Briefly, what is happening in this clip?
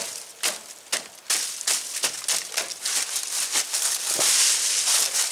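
Dry fallen leaves crackling and crunching underfoot: a run of sharp, irregular crackles.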